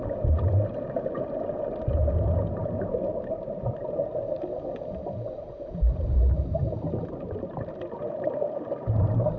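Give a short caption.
Underwater ambience: a steady, muffled water rush with gurgles and occasional low thumps.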